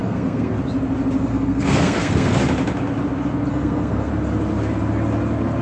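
A 2019 Nova Bus LFS CNG city bus running, heard from inside the cabin during a ride: a steady engine drone with a low hum. A little over one and a half seconds in, a loud hissing rush lasts about a second.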